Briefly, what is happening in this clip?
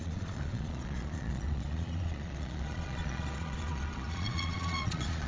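Restored 2008 Unique motorcycle's engine running as it is ridden.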